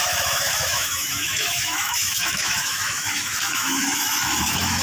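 Street noise in a crowded market lane, with a motor vehicle's engine running close by and growing louder from about four and a half seconds in.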